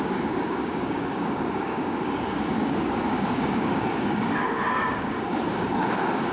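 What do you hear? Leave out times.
Los Angeles Metro Rail subway train moving through an underground station: a steady high whine over rolling wheel noise.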